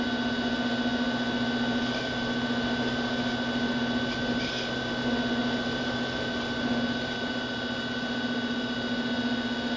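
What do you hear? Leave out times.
FPV quadcopter's brushless motors and propellers heard from the onboard camera: a steady high whine.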